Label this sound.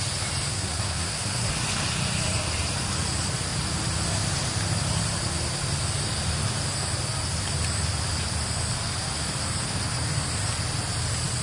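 ambient noise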